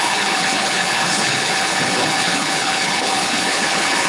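Steady rushing hiss with a faint, continuous high tone running under it.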